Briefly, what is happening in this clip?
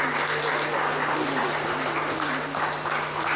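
Audience applauding.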